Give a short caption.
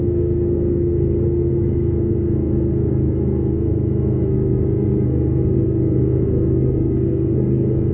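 Yamaha XT600 K's single-cylinder four-stroke engine running steadily under way.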